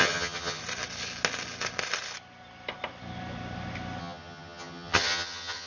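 Wire-feed welder tack-welding an exhaust header tube: a crackling arc burst of about two seconds, then a second, shorter burst of about a second near the end.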